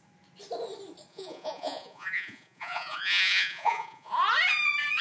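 Young children laughing in short bursts, louder and higher-pitched in the second half.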